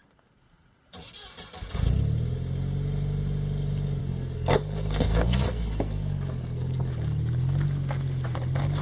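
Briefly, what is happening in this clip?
Off-road vehicle engine running at low speed as it crawls up a steep, rocky trail, with knocks and rattles over the rocks.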